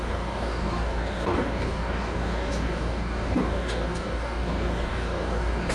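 Rigid acrylic cage panels knocking sharply a few times, about two seconds apart, as they are handled on a wooden workbench, over a steady low hum.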